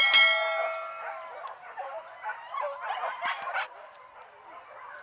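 Hunting dogs baying and yelping on a wild boar's trail. A loud, held high-pitched cry starts about a quarter-second in and lasts over a second. It is followed by a run of shorter, wavering yelps that fade out about four seconds in.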